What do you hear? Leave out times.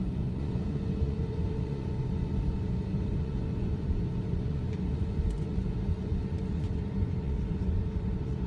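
Cabin noise of an Airbus A320-214 taxiing.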